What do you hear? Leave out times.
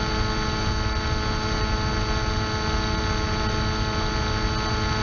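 Motor and propeller of an FPV model aircraft, recorded by its onboard camera: a steady whine of several even tones over rushing wind noise.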